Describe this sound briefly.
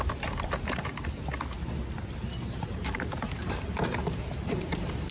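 Stroller wagon's wheels rolling over brick paving: faint, irregular clicks and knocks over a low rumble.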